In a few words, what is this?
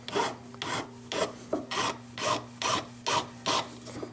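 hand file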